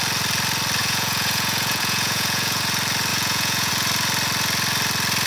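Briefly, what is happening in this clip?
Small engine of a front-tine garden tiller running steadily under load as its tines churn sandy soil.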